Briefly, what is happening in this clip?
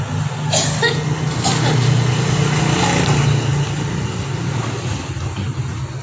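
Steady low hum of an engine running nearby.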